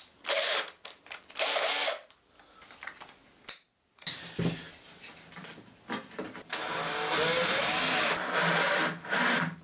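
Makita cordless drill running in two short bursts, then, after a cut, a longer run of a few seconds whose motor pitch rises and falls with the trigger.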